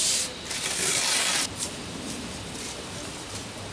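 Blue painter's tape being pulled off the roll: two short ripping bursts, the second and louder one about a second in, followed by a small click.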